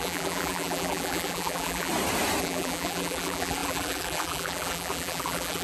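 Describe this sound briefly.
Steady rush of a stream tumbling over boulders in a narrow rock gorge.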